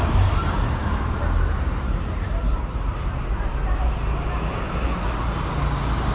Cl., Bello, Antioquia, Colombia - Ambiente Autopista
Información Geoespacial
(latitud: 6.333717, longitud: -75.558393)
Autopista, Bello. Antioquia
Descripción
Sonido Tónico: Carros pasando
Señal Sonora: Motor arrancando
Micrófono dinámico (celular)
Altura: 1 metro
Duración: 3:01
Luis Miguel Henao
Daniel Zuluaga